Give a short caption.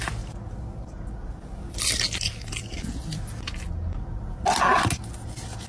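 Fried chicken with a crispy coating being torn apart by gloved hands, giving a few short crackles and crunches.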